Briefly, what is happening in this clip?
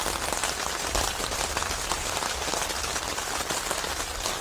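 Steady rain from a mountain thunderstorm, a dense hiss of drops.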